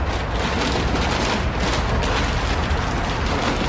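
Gift-wrapping paper being handled and crinkled close to the microphone: a dense, continuous crackling over a low rumble.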